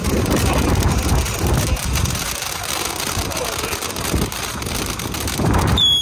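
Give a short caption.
Ground fountain firework spraying sparks: a steady loud hiss full of crackles.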